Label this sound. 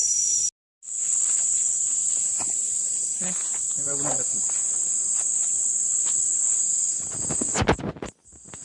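insects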